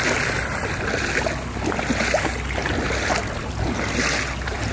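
Footsteps wading through shallow floodwater, a soft slosh about once a second, over a steady low rumble of wind on the microphone.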